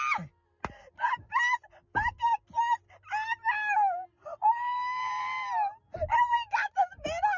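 A woman squealing with excitement in high-pitched short cries, with two long held squeals, one at the start and another about four and a half seconds in.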